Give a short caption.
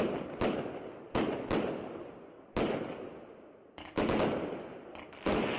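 A 0.8-inch, 64-shot firework cake (aerial repeater) firing shot after shot, each a sharp bang with a fading tail.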